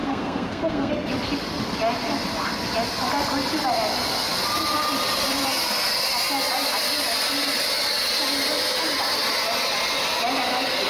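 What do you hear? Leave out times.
Korail Mugunghwa-ho passenger coaches rolling along the platform, slowing to a stop.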